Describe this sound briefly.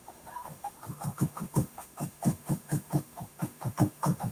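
Paintbrush being dabbed repeatedly against a canvas to lay down dots of paint.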